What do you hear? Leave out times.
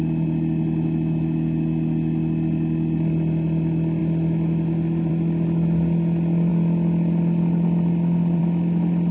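Motorcycle engine running at a steady cruise, heard from the saddle, with road and wind noise.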